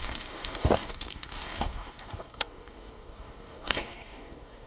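Rustling, scraping and knocking of a person clambering over shoreline rocks, with clothing brushing the body-worn microphone. Several sharp clicks and knocks, the loudest about a second in, and another short crackle near the end.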